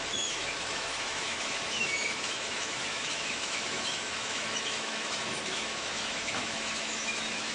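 Steel slat chain conveyor of a waste-paper baler running with cardboard on it: a steady metallic rattle with brief high squeaks.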